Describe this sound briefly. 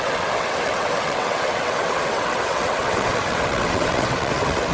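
River rapids rushing over rock ledges.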